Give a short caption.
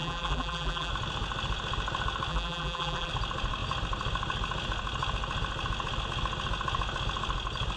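1946 Indian's flathead V-twin engine idling steadily while it is being tuned, with a rapid low pulsing from its firing.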